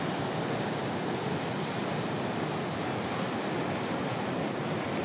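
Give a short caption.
Ocean waves breaking and whitewater washing, a steady, even rush of surf with no single crash standing out.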